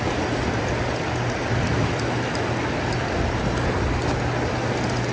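Fast-flowing creek water rushing steadily over a shallow riffle, with a low steady hum underneath.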